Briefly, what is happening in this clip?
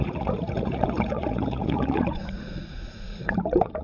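Scuba diver breathing through a regulator underwater: a short inhale through the regulator.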